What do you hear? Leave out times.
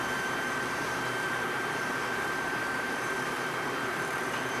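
Steady roar of foundry machinery and ventilation, with a constant high whine running through it.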